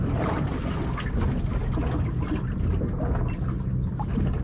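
Wind rumbling on the microphone and water against a small boat's hull, with scattered small knocks and clicks.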